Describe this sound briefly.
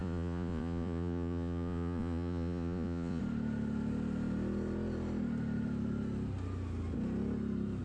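CFMoto CForce 1000 ATV's V-twin engine through an Akrapovic exhaust, running under load while riding. The revs rise and fall with the throttle, with several short sharp drops in pitch that pick back up.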